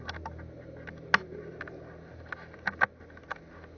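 Footsteps and clicks of kit as a player moves across a gritty concrete floor: irregular sharp clicks and knocks, the loudest about one and a half seconds in, over a low hum that fades away.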